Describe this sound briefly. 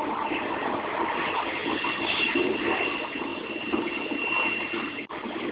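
Emergency vehicle engines running steadily, with a faint high whine that comes and goes.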